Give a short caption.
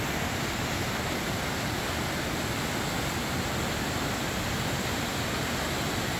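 Waterfall pouring down a narrow rock gorge into a plunge pool: a loud, steady rush of falling water that does not change.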